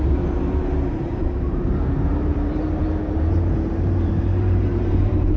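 Electric scooter in motion: a steady motor whine that rises slightly in pitch partway through, over a low rumble of wind on the microphone.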